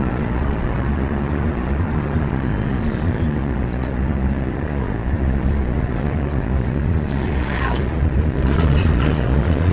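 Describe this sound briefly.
Putty knife working wood filler into a speaker cabinet's chipped corner: a few light clicks and taps over a steady low outdoor rumble.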